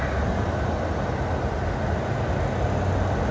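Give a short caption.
Steady highway traffic noise: cars and trucks passing at speed, a continuous hum of tyres and engines.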